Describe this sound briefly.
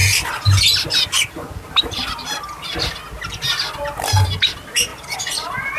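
White-headed munia (emprit kaji) calling: short, sharp, high chips that sweep upward.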